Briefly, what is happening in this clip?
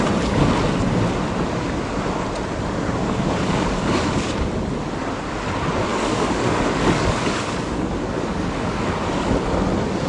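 Sea surf washing and breaking against rocks, swelling and easing, with wind buffeting the microphone.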